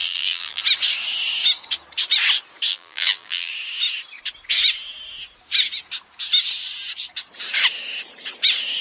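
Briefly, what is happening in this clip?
Snipe calling: many short, harsh notes in quick succession, over and over.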